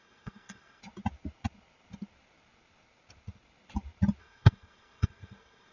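Computer keyboard being typed on: sharp, separate key clicks in two uneven runs, the loudest a little under five seconds in.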